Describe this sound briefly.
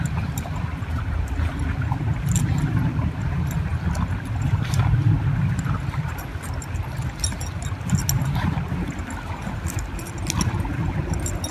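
Golden retriever and Groenendael wrestling in snow, heard faintly: scattered crunches and light clicks over a low steady rumble.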